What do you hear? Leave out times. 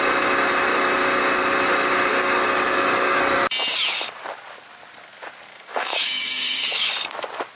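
Milling machine spindle running steadily with a whine, turning a small center drill to spot-drill port holes.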